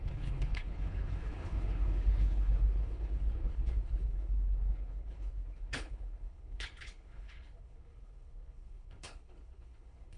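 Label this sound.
bicycle crank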